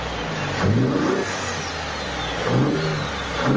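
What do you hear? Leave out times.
Twin-turbo 3.5-litre EcoBoost V6 of a 2018 Shelby Raptor Baja pickup being revved.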